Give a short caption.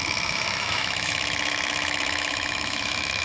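Small model Stirling hot-air engine, a Wiggers Stiwi 2, running steadily with a fast, even mechanical ticking from its flywheel, crank and linkages.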